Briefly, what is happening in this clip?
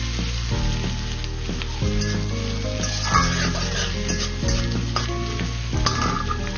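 Chopped onions sizzling in hot oil in a steel wok, stirred so that the spatula scrapes and clicks against the pan now and then.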